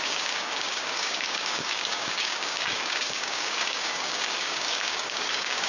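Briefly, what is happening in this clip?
Steady rain falling on a wet courtyard deck and plants: an even hiss with scattered individual drops ticking through it.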